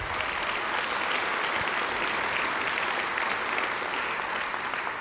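Audience applauding steadily in a theatre hall, fading out near the end.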